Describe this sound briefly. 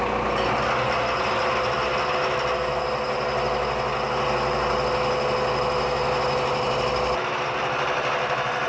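Milling machine's face-mill cutter taking a steady cut across a welded steel bar, the power feed moving the table: a continuous machining whine and chatter whose tone shifts a few times as the cut goes on.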